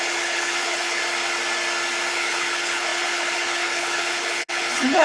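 Handheld craft heat tool blowing steadily, a constant rush of air with a steady hum under it, drying freshly applied permanent ink on a glass jar. The sound drops out for a split second near the end.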